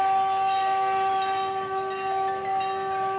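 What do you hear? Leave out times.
A single steady horn-like tone with several overtones, held unbroken at one pitch.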